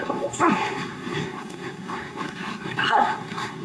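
A dog barking twice, about two and a half seconds apart.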